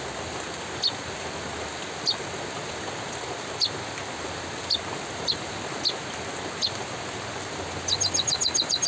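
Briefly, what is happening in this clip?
White-headed munia (emprit kaji) singing.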